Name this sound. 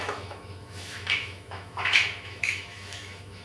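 toy bricks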